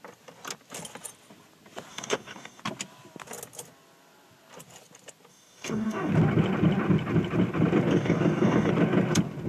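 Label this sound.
car starter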